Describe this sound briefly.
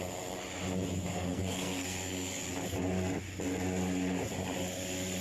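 Pressure washer running steadily, its spray hissing against the mower's deck and wheels.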